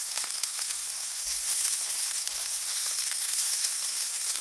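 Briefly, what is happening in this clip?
Scattered sharp crackles and pops.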